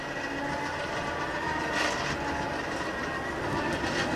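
Forge air blower forcing air into a freshly lit forge fire: a steady motor whine over a rush of air, slowly getting louder.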